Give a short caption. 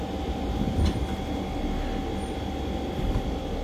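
Steady low background hum.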